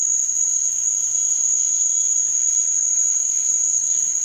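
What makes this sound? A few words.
high tone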